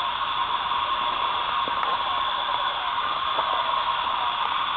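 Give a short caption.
Dense, unbroken chirring of night insects, steady throughout, with a few faint clicks.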